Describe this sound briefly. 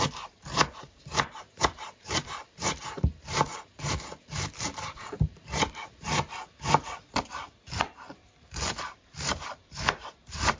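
Kitchen knife shredding a head of white cabbage on a wooden cutting board.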